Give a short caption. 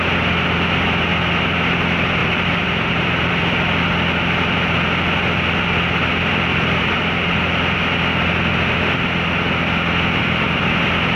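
Steady drone of a small plane in cruising flight, heard from inside the cabin: a constant low engine hum under an even rushing hiss.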